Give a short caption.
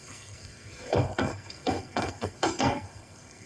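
A spatula knocking and scraping against the pan while coconut chutney is stirred: a quick run of about seven knocks.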